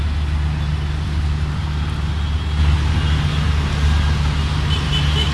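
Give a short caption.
Busy road traffic: a steady low engine drone throughout.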